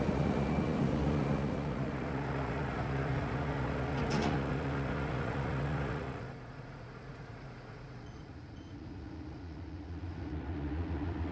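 New Holland combine harvester running, its belt drives and pulleys spinning with a steady mechanical hum. About halfway through the hum drops to a quieter level and two short beeps come in quick succession as the cab touchscreen is tapped. The machine noise then rises again near the end.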